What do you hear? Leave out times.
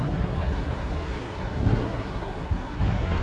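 Wind buffeting the microphone, with small ocean waves washing and lapping over lava rocks along the shore.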